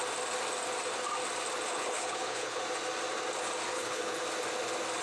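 Bridgeport vertical milling machine with its spindle running while a center drill is fed into a metal block: a steady machine hum with a fast, fine rattling texture from the cut.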